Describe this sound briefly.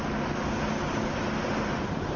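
Race vehicle's engine running hard under load, heard from its in-car camera, with its pitch shifting as it goes through the turns.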